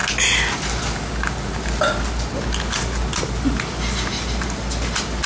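Plastic pieces of a Fangshi ShuangRen 54.6 mm 3x3 speed cube clicking and scraping as the cube is twisted partway and pried apart by hand to pop a piece out. The clicks come singly and unevenly, the loudest one near the end.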